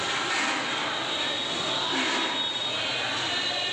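Steady rushing background noise, with a brief louder swell about half a second in and another about two seconds in.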